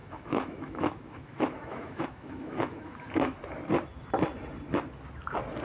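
Close-up mouth sounds of a person eating soft white cream off a spoon: short smacking clicks from the lips and mouth, about two a second.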